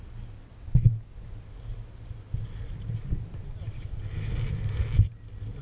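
Low rumble of wind on a helmet-mounted camera's microphone, broken by two sharp knocks on the helmet or camera, one about a second in and one near the end.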